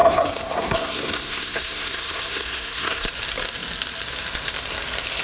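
Chopped vegetables dropping into hot oil in a cast-iron Dutch oven and sizzling, the frying starting suddenly as they go in and then holding steady.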